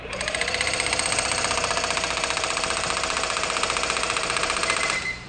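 Milwaukee 2717 cordless SDS Max rotary hammer hammering a bit into a steel dyno wedge with the trigger feathered to keep the hitting power low: a rapid, steady train of blows over the motor's whine, which rises briefly as it spins up and then holds. It runs about five seconds and stops abruptly.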